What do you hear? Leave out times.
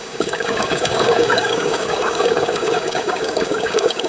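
Scuba regulator breathing heard underwater: a short hiss on each inhalation.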